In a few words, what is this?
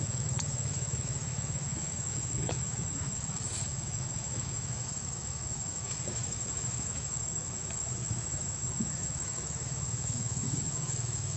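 insects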